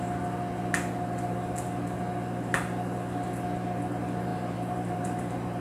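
Vinyl LP playing the silent groove between tracks: faint surface hiss and a steady hum, with a few sharp clicks, the clearest about half a second in and just under two and a half seconds in.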